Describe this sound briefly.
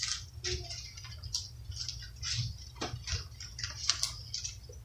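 Irregular light rustles and small crisp clicks of Bible pages being leafed through, over a low steady hum.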